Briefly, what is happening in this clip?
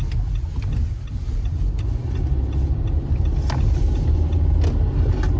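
A car being driven at road speed: steady low rumble of tyres and engine, with a few faint clicks.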